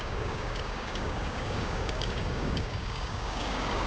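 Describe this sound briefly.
Steady road and wind noise heard from a moving bicycle, with car traffic passing alongside.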